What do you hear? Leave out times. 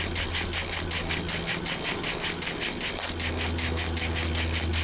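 RETROL model steam beam engine running smoothly under steam, with a rapid, even mechanical beat.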